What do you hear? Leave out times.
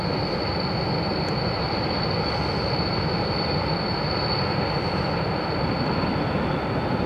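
Distant trains running through a rail yard.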